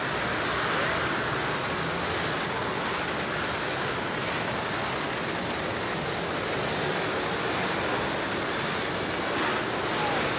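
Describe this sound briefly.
Several pit bike engines racing, revving up and down as the riders take the jumps and turns, their engine notes overlapping with no break.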